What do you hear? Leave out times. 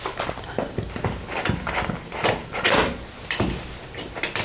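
Screwdriver undoing the faceplate screws of a plastic 13 A wall socket.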